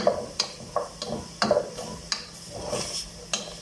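Wooden spatula stirring in a metal cooking pot, knocking and scraping against its sides and bottom in irregular clacks, about a dozen, some in quick pairs.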